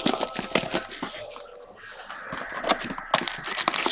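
Plastic shrink wrap being torn and crumpled off a trading-card box: irregular crinkling and crackling, with a quieter stretch in the middle before it picks up again.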